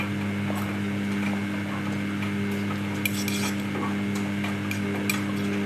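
Samsung Ecobubble 8 kg front-load washing machine tumbling laundry in its drum: a steady motor hum with scattered light clicks and taps, a couple louder about three and five seconds in.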